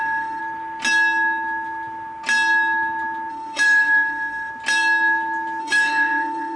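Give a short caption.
Level-crossing warning bell of an Italian FS 64 crossing ringing.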